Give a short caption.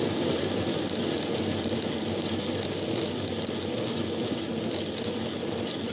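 Steady wind and tyre noise of a road bike on the move, picked up by a handlebar-mounted camera, with small clicks and rattles throughout.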